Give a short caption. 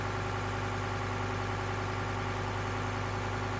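Diesel injection pump test bench running, its drive motor turning the injection pump under test, with a steady hum, a high hiss and several steady tones as the pump is calibrated.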